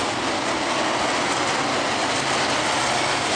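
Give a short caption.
Dirt modified race cars' V8 engines running in a steady low drone as the field circles slowly under caution.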